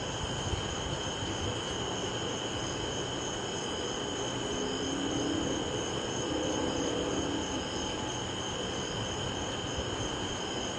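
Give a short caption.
Crickets chirping in a steady chorus of several high, unbroken trills, over a low, even background rumble.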